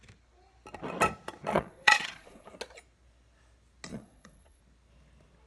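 Handling sounds of putting a sandwich together: a burst of clattering and rustling about a second in, as bread, a plate and utensils are moved about, then a few light knocks and clicks.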